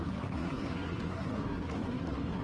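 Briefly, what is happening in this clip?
Cub Cadet XT1 riding lawn mower's engine running steadily at a constant pace.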